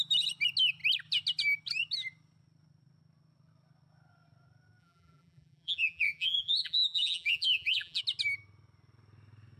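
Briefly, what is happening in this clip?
Oriental magpie-robin singing in five loud bursts of rapid, varied notes.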